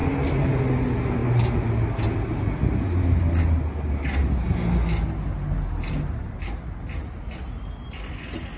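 HÉV suburban electric train running past a platform while slowing, its motor tones falling slowly in pitch, with sharp clicks from the running gear scattered throughout; the sound eases off over the last few seconds.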